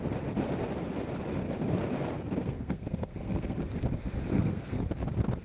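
Storm-force wind in a blizzard, blowing hard across the microphone, buffeting and gusting louder and softer.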